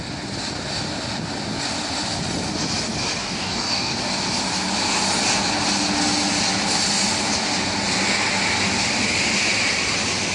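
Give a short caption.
A freight train of tank wagons behind an electric locomotive rolling through the station: steady wheel-on-rail rolling noise with clickety-clack over the rail joints.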